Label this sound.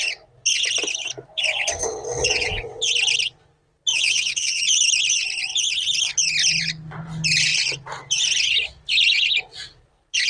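budgerigar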